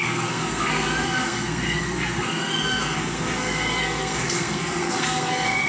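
Tata Hitachi excavator's diesel engine running steadily as the machine works its bucket in muddy water, with short high rising-and-falling whistles over it a couple of times.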